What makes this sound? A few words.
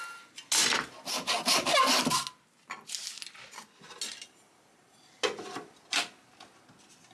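bandsaw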